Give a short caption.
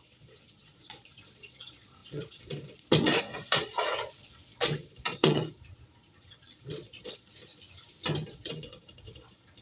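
Kitchen utensils knocking and scraping against a frying pan and dishware in a handful of separate clattering bursts, over a faint sizzle from the pan that fades away.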